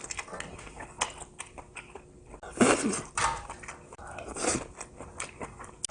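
Close-up chewing and mouth sounds of someone eating fried rice, with a wooden spoon scraping rice across a flat stainless steel pan. The sounds come as short clicks and scrapes, with louder moments about two and a half and four and a half seconds in.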